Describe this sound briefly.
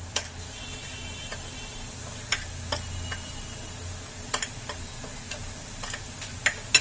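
Steel spoon clicking and scraping against a ceramic bowl while stirring dry semolina and flour: scattered light ticks at an uneven pace.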